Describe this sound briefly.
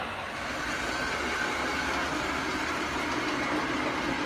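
Steady steam railway sound of a locomotive standing, a continuous hissing and mechanical noise with no clear beat.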